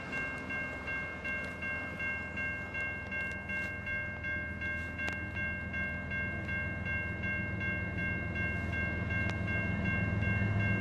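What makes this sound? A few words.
crossing bell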